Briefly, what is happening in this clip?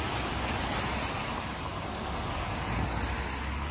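Road traffic on a wet street: several cars passing one after another, their tyres hissing on the wet tarmac with a low engine rumble, rising and fading.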